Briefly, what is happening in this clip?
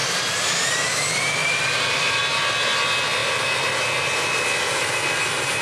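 Jet airliner's turbofan engines spooling up to takeoff power.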